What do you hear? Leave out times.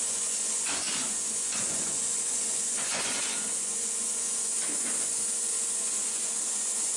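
Plasma cutter cutting 14-gauge sheet steel: a loud, steady hiss with a few sharp crackles.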